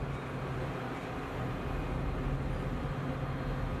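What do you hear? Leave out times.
Metra commuter train of stainless-steel bi-level gallery cars rolling past: a steady, loud rumble of wheels on rails with a low, even hum underneath.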